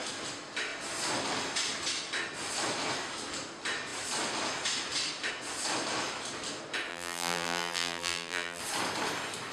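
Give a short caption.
Automatic wire stripping, twisting and soldering machine running, its mechanism clacking and knocking in a steady, fast repeating cycle.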